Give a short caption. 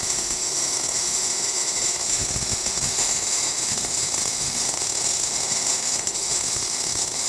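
MAG (gas metal arc) welding arc crackling in a steady, dense buzz as a fillet weld is run vertical-up, throwing spatter.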